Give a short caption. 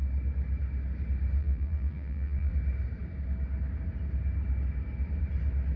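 Freight train of covered hoppers and boxcars rolling along the yard tracks.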